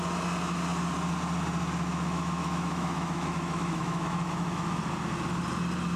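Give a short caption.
Diesel engine of a 1979 Bantam C-366 hydraulic crawler excavator running steadily, its note shifting slightly now and then as the boom, bucket and hydraulic thumb are worked and the upper swings.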